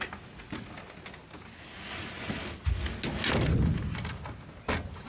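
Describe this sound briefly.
Wooden cabin door being handled and shut: scattered clicks and knocks.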